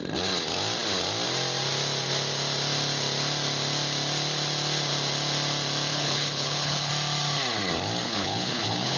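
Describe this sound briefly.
Echo HC2020 hedge trimmer's two-stroke engine revved up from idle and held at high speed.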